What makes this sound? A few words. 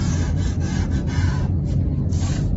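pastel on paper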